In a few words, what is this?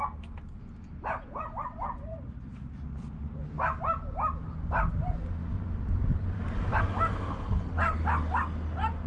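dog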